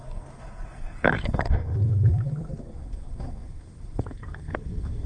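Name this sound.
boat, underwater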